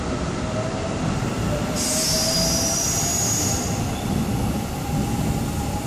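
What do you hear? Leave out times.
Seoul Subway Line 7 7000-series electric train pulling out, its motors whining up in pitch as it gathers speed.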